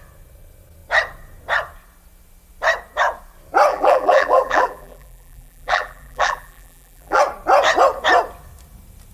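An animal barking: short, sharp barks, singly and in pairs, with a quick run of about five barks around the middle and another near the end.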